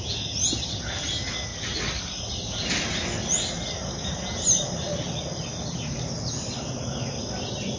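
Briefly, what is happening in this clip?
Steady high-pitched insect chorus of crickets over a rural morning background.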